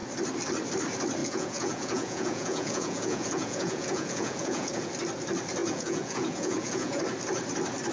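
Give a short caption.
High-speed shuttleless rapier loom weaving cotton grey cloth on a dobby, running steadily with a fast, continuous mechanical clatter.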